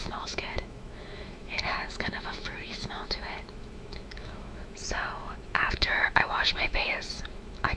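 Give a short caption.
A woman whispering, in short phrases with brief pauses between them.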